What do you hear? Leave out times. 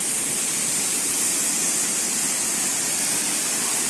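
Waterfall pouring over a rock ledge into a shallow plunge pool, a steady rush of falling and churning water.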